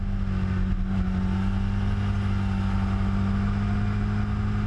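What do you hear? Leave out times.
Motorcycle engine running steadily at cruising revs, heard from on the moving bike, with wind and road noise.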